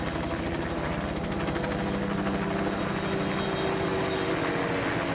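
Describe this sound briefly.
Engine drone with a rapid, even beating in the low end.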